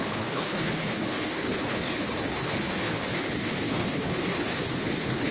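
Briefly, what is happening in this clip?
Märklin H0 model trains, including a V 216 diesel locomotive with passenger coaches, running on metal track: a steady running noise of motors and wheels with a low hum underneath.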